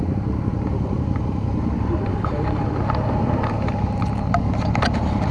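Motorcycle engine running steadily at low revs, with a few faint clicks in the second half.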